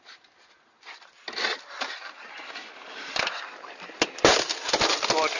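Car windscreen cracking under the weight of an elephant leaning on the glass. Sharp cracks come a little past halfway, followed by dense crackling and crunching.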